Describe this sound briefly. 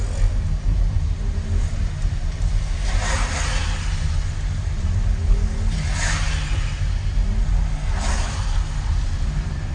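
Steady low rumble of a car driving on the road.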